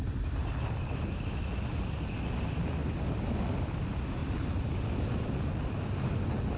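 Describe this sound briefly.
Wind buffeting an action camera's microphone during a fast downhill ski run, a steady loud rumble, with the skis running over groomed snow underneath.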